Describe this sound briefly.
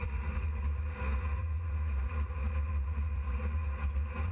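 Hobby stock race truck's engine heard from inside its cab, running steadily under a heavy low rumble, its pitch wavering only slightly. A few light clicks sound over it.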